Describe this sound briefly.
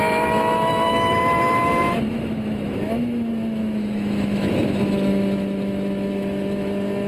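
Ariel Atom's engine heard onboard at full throttle, its pitch rising through the revs.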